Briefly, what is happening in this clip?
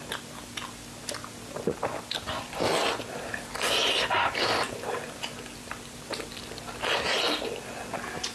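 Close-miked eating of soft, gelatinous braised meat: wet chewing, smacking and biting sounds at irregular intervals, with a handful of louder bites and slurps spread through.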